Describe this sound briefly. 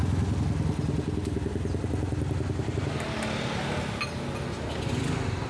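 Motorcycle engines running close by.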